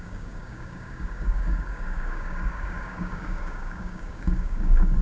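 Rolling noise of an e-bike picked up by a bike-mounted camera: a steady low rumble with a faint hum that swells in the middle, then a few short knocks and rattles near the end.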